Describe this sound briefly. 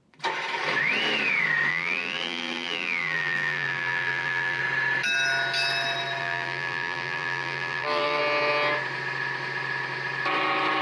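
Harbor Models turbo diesel sound module playing a simulated diesel engine through its small speaker.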